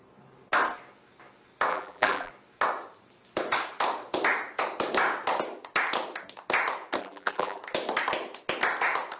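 A small group slow-clapping: single claps about a second apart at first, then from about three and a half seconds in more hands join and the clapping becomes faster and denser.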